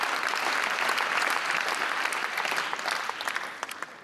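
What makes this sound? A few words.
applause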